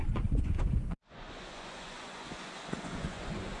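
Wind buffeting the microphone for about the first second, then, after a sudden cut, the steady rush of water pouring from a pump-fed pipe spout into a large fish tank as it refills.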